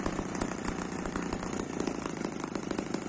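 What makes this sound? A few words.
model engine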